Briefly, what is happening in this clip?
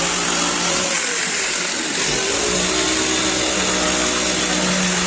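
Electric jigsaw cutting a small piece of wood, its motor pitch dipping and rising with the load. After a short pause, a table-mounted router with a round-over bit runs with a steady high whine, shaping the edge of a wooden piece.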